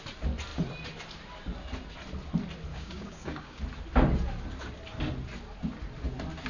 nikkō, tōshō-gu shrine, walkway
a second recording on the walkway to the shogun shrine on a a mild but humid, nearly raining summer morning, here walking up wooden steps thru one of the main gates
international city scapes and topographic field recordings